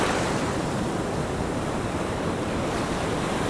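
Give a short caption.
Ocean surf: a steady rush of breaking waves and foam that swells and ebbs several times as each wave breaks.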